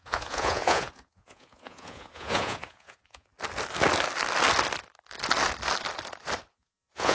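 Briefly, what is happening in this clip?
Plastic packets of braiding hair extensions crinkling and rustling as they are rummaged through, in about ten bursts of handling with short pauses between.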